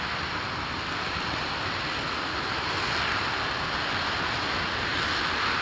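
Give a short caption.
RS-25 liquid-hydrogen/liquid-oxygen rocket engine firing steadily on a test stand during a hot-fire test.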